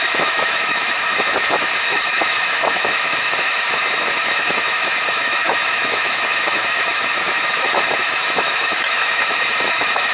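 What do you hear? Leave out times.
Steady background hum and hiss with a few faint, scattered clicks.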